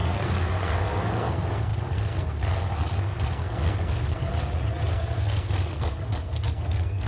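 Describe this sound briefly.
Demolition derby cars' engines running and revving in the arena: a loud, steady low rumble.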